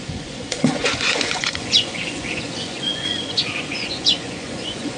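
Small birds chirping in short high notes, with one brief whistled call among them. One sharp knock comes about half a second in, followed by a short rustle.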